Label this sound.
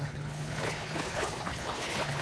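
lake waves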